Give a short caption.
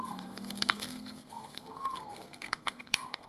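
Hands handling a hard plastic flashlight case and bubble wrap, with crinkling and sharp clicks and knocks. A bird calls several times with short falling whistled notes.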